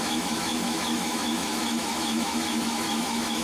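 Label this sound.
electric motor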